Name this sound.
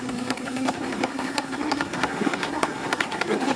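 steam engine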